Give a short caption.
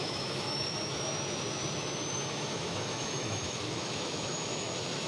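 Modified pulling tractor's gas turbine engines running: a steady dense rush with a thin high whine that climbs slowly in pitch.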